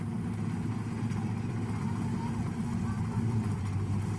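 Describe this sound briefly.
CLAAS Crop Tiger 30 tracked rice combine harvester running steadily under load as it cuts and threshes standing rice.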